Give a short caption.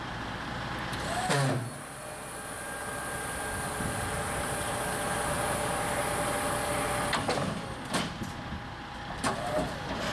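Hydraulic pump of an enclosed car-transport trailer's rear door and liftgate running. A few short bursts of whine come first.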